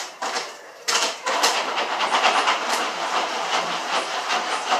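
Jiffy Pop popcorn in its foil pan being shaken over a gas burner: a few separate pops, then from about a second in a dense, continuous crackle of kernels popping fast, with the pan rattling and a hiss underneath.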